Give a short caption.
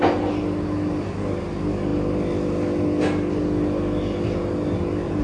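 A small electric motor running with a steady, even hum, with a few faint taps now and then.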